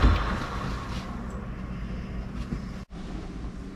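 Bambu Lab P1P 3D printer just switched back on: a steady low hum with a faint hiss, and a soft thump right at the start. The sound drops out for an instant about three seconds in.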